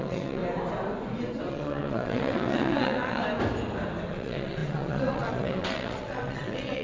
essen, gelänge zeche zollverein, kokerei, cafe - essen, gelände zeche zollverein, kokerei, cafe
Mittagsbetrieb in einem Cafe-Restaurant innerhalb der ehemaligen Kokerei auf dem Gelände des Weltkulturerbes Zeche Zollverein
Projekt - Stadtklang//: Hörorte - topographic field recordings and social ambiences